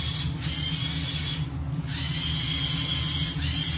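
Small electric drive motors of a tracked robot rover running its tank treads: a steady hum with a high whine that drops out briefly and comes back partway through, shifting slightly in pitch.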